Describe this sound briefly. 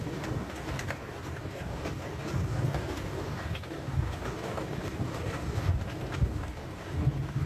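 Steady rain falling on a metal roof right overhead and on the wet ground, with a constant low rumble and many sharp drop impacts.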